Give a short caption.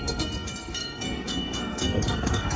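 Napa Valley Wine Train, a diesel-hauled passenger train, running past.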